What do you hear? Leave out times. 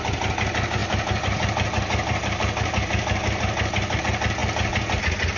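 Công nông's single-cylinder diesel engine idling with a steady, rapid, even chug.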